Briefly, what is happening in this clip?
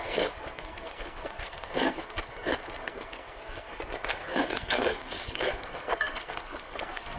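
Close-miked eating sounds of a person chewing and slurping wide noodles in chilli broth: many sharp, wet mouth clicks and smacks at irregular intervals, with a few longer slurps.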